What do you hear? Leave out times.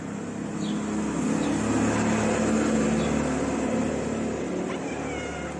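A motor vehicle passing along the street.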